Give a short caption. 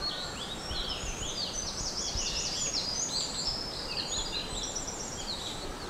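Forest birds singing: quick runs of short, high repeated chirps.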